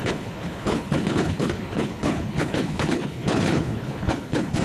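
Aerial fireworks bursting overhead in quick, irregular succession: a dense string of bangs and crackling from the exploding shells.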